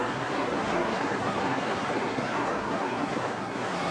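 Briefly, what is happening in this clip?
Flash-flood water rushing and churning over boulders in a normally dry stream bed, a steady heavy rush of water.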